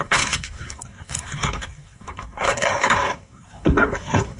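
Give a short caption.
Craft-table handling noise: paper sliding and rustling, and a plastic envelope punch board being picked up and set down on a craft mat, with scattered light knocks and clicks.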